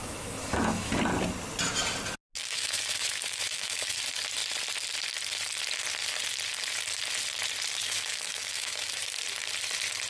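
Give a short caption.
Cut okra pieces frying in a spoonful of hot oil in a pan: a steady sizzle with fine crackling.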